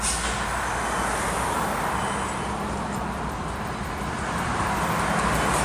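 BNSF diesel-electric freight locomotives approaching on the rails, their engines' low steady rumble and the rushing wheel-and-rail noise growing steadily louder as they near.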